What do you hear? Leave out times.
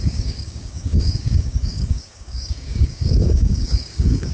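Wind buffeting the microphone in uneven gusts, with insects chirping in the background.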